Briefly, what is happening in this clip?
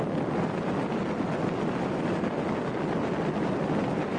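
Steady wind rush on the microphone and tyre noise from a vehicle driving along smooth new asphalt at speed, with no distinct engine note.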